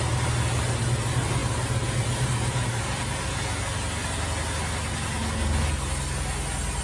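Sawmill band saw machinery running steadily: a constant low mechanical hum under a hiss, the low hum shifting slightly about halfway through.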